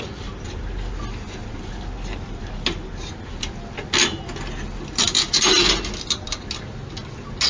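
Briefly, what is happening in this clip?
A wrench and metal gas-line fittings clinking and knocking as the gas connector is worked at a water heater's gas control valve.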